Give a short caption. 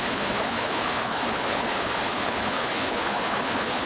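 Water splashing and pouring steadily off a turning wooden water wheel.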